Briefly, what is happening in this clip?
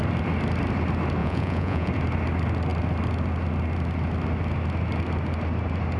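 Steady in-cabin running noise of an N700 series Shinkansen at speed: a low rumble under an even rushing sound.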